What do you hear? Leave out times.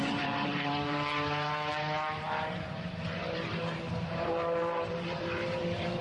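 Modified Pitts aerobatic biplane's piston engine and propeller running hard through aerobatic manoeuvres. The engine note slides up and down in pitch several times as the plane climbs, turns and passes by.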